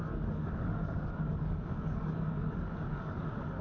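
Motorcycle engine running at a steady cruising speed, with low wind rumble on the microphone. The exhaust has its dB killer removed.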